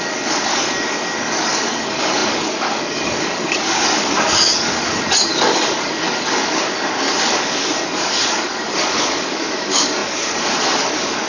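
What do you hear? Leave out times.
Autorack freight cars of a Union Pacific manifest train rolling past steadily, wheels running on the rails with occasional knocks.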